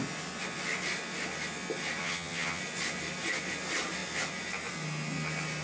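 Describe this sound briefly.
Battery-powered Neutrogena facial exfoliator buzzing faintly as its pad is worked in circles over wet skin, with soft, irregular rubbing strokes.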